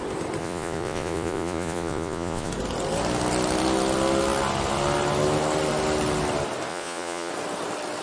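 A vehicle engine accelerating in city traffic, its pitch climbing twice from about two and a half seconds in, over a steady wash of traffic noise; the engine sound cuts off about a second before the end.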